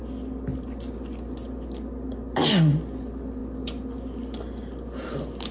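Scattered faint clicks and crackles of boiled shellfish shells being picked apart by hand. Nearly halfway through comes one short, loud vocal sound from the eater that slides steeply down in pitch.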